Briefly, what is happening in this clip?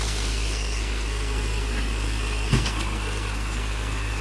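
Engines of heavy construction machinery, a concrete mixer-pump and a wheel loader, running steadily with a low hum, with a few sharp knocks and clanks.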